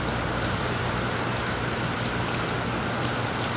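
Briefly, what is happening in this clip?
Steady rain falling, with scattered drops ticking close by, picked up by a phone's built-in microphone. A faint low hum runs steadily underneath.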